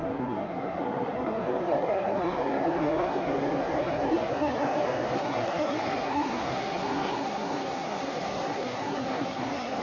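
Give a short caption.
Metro train running past in a tunnel: a loud, steady rumble of wheels on rails that slowly fades.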